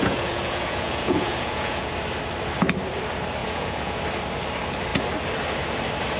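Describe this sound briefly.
Steady running noise of the idling semi truck. About half a dozen sharp clicks and knocks are spread through it as the trailer's electrical cord is plugged into the tanker's socket.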